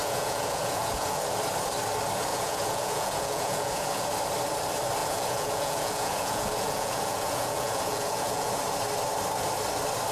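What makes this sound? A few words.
rushing noise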